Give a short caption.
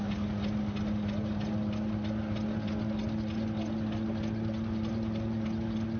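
Vintage wooden threshing machine threshing sheaves, its drum giving a steady hum.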